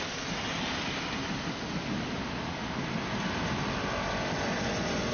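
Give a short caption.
MAN single-deck city buses running in traffic.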